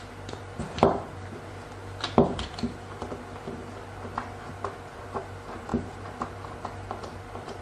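Plastic clicks and light knocks from an RJ45 network plug and its waterproof cap being fitted to an outdoor PoE extender's port. There are two sharp clicks about one and two and a half seconds in, then a run of lighter ticks, over a steady low hum.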